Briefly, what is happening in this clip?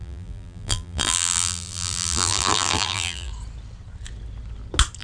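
Screw cap being twisted off a bottle of sparkling water. A few small clicks.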